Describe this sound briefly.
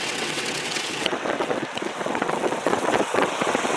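Freezing rain and sleet hitting a car's windshield and roof, heard from inside the moving car over road noise.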